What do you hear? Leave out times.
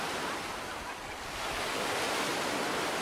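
Small surf breaking and washing up on a sandy beach, swelling louder with each wave several times. Wind rumbles on the microphone.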